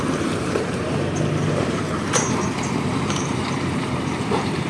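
Heavy goods trucks' engines running steadily at low revs, with one short sharp click about two and a half seconds in.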